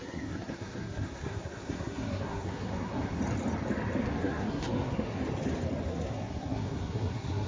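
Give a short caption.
Railway coaches rolling slowly past with a low rumble of wheels and bogies.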